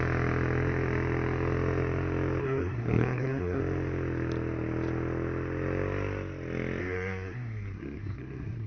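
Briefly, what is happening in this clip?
Polaris Scrambler 500 quad's single-cylinder engine revving hard as the wheels churn through mud and puddles, with mud and water splashing.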